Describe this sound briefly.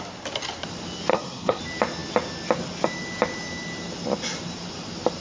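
Wire whisk stirring a thick sauce in a bowl, with scattered clinks of the whisk against the bowl.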